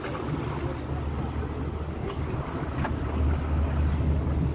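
Pilot boat's engine running with a steady low rumble that grows louder as the boat draws close, over water wash and some wind on the microphone.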